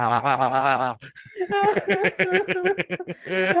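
People laughing hard: a long wavering vocal sound for about the first second, then fast, pulsing laughter.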